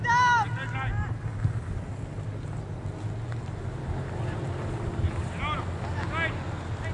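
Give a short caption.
Voices shouting calls across a football pitch.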